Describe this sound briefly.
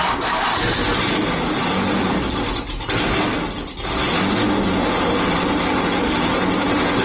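A Lola racing car's engine being started.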